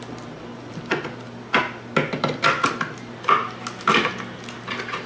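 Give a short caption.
Irregular metallic clicks and clinks from the metal barrel band of an FN 49 rifle being worked and slid along its wooden fore-end during disassembly.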